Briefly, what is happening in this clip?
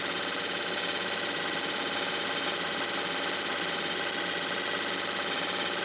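Film projector running with a steady mechanical whirr and clatter, unchanging throughout.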